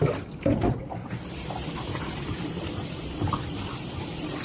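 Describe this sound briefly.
Kitchen tap running into a stainless steel sink as raw chicken is rinsed by hand. The water stream breaks off and comes back several times. There are a few sharp knocks.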